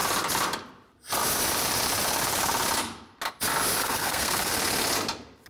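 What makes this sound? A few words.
pneumatic wrench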